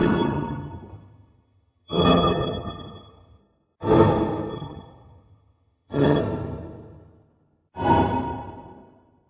Holy Protection Skill Buff
armor, audio, aura, buff, energy, game, game-sound, heal, holy, magical, priest, protection, rpg, skill, spell, witch